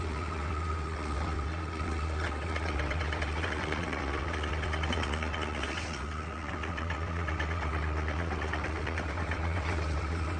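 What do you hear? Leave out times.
Kobelco SK60-2 mini excavator's diesel engine running with a steady low drone while the machine swings its upper structure and works its boom and arm.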